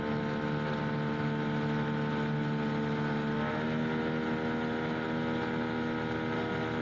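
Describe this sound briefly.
Engine of a small river boat running steadily under way.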